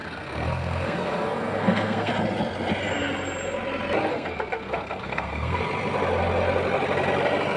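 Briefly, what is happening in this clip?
Diesel engine of a JCB backhoe loader running and working, its revs and load rising and falling several times as the loader bucket is moved.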